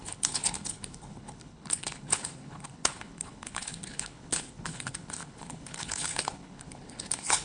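A clear plastic sleeve crinkling and crackling irregularly as fingers handle it and work its taped flap open.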